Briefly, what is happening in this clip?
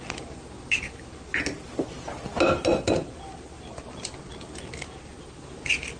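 Eggs cracked against the rim of a glass mixing bowl.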